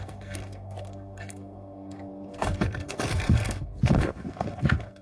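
Handling noise close to the microphone as a phone and its plastic case are fiddled with: scattered clicks, taps and rustling, busier from about halfway in.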